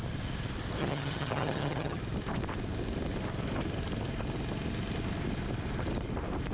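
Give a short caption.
Honda H'ness CB350's single-cylinder engine running steadily at road speed, with heavy wind noise buffeting the microphone.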